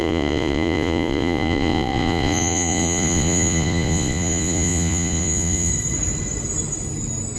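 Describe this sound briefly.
Stockholm metro train arriving through the tunnel and braking into the station, growing louder as it nears.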